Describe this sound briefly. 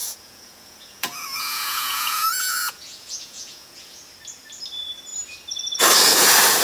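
Compressed air filling a Benjamin Bulldog M257 PCP air rifle's reservoir: a click.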